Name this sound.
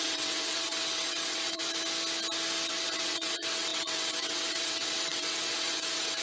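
blender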